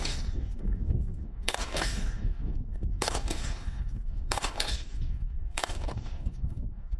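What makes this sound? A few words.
steel target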